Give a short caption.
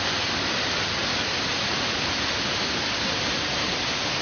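A waterfall rushing: a loud, steady, unbroken noise of falling water.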